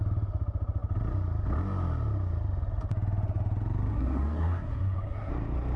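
TVS Raider 125's single-cylinder 125 cc engine pulling away from a stop in power mode and accelerating, the revs climbing and dropping back twice as it shifts up through the gears.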